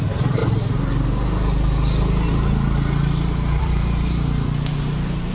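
A motor running steadily nearby with a low hum, and a brief click about five seconds in.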